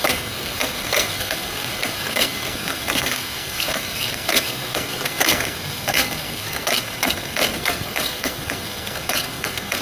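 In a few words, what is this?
ATV drivetrain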